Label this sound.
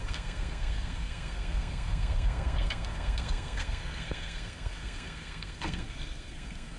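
outboard motor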